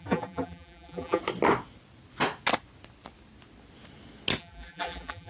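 Hard plastic accessory containers and kit case being handled: a series of sharp plastic clicks and knocks, the loudest about one and a half seconds in.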